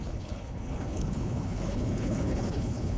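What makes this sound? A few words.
longboard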